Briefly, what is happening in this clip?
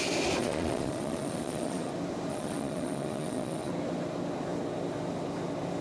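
JR 115-series electric train coming to a stop at a platform.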